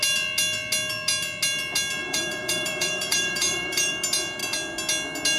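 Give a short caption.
A train horn gives one short blast.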